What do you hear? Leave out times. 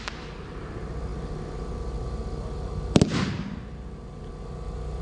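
Phantom Fireworks 500-gram aerial cake firing crackling brocade shots.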